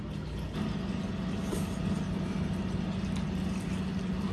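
Engine idling: a steady low drone that grows a little louder about a second in.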